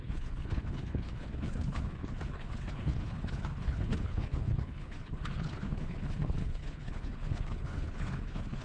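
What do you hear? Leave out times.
Wind buffeting the microphone over the rumble of bicycle tyres rolling across the planks of a wooden trail bridge, with a steady run of small clicks and clatters from the deck.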